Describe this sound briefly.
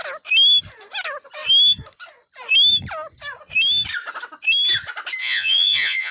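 A young grey francolin (Dakhni teetar) calling over and over in short, sharp, high calls.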